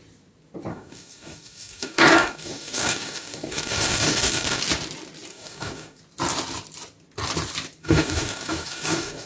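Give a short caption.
Plastic cling film crinkling and tearing as it is pulled and stretched over a baking pan, in dense rustling bursts after a brief silence. Shorter, scattered rustles and light knocks follow.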